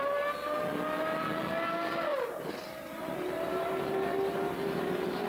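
MAN SL200 city bus's diesel engine and automatic transmission, heard from on board while pulling away. The whine climbs slowly, drops sharply about two seconds in as the gearbox shifts up, then holds lower and starts to climb again.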